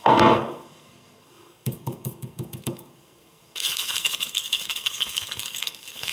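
A plate set down on a wooden table with a loud knock and a short ring. Then about six light knocks in quick succession, and dry seasoning shaken from paper sachets, pattering with a crackling hiss onto a raw chicken for nearly three seconds.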